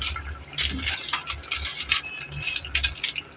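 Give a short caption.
Thick tomato-onion masala simmering in oil in a pot, with irregular pops and crackles from its bubbling surface, over a low steady hum.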